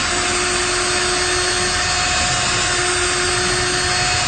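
DeWalt DCD771 20V cordless drill-driver running steadily with a steady whine, boring a pilot hole into a wooden fence post with a bit a couple of sizes smaller than the screw.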